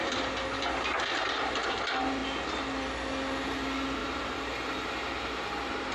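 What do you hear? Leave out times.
Sumitomo hydraulic excavator's diesel engine running steadily, starting after a short silence, with several bursts of scraping and clattering soil and stones as the bucket digs.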